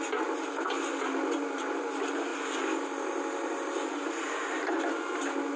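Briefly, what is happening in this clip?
JCB backhoe loader's diesel engine running steadily as its backhoe arm digs a trench, with a few sharp knocks from the digging.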